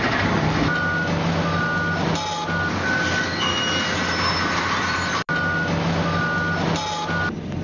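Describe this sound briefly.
Heavy demolition machinery running loudly with a dense, noisy rumble.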